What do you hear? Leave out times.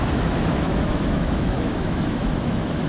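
Surf washing over the shallows and waves breaking, with wind buffeting the microphone.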